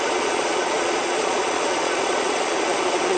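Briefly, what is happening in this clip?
High-speed countertop blender puréeing a watercress and sasa-tea sauce, in a repeat blend to make it smooth.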